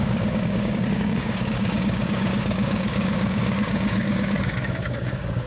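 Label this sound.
motorcycle engine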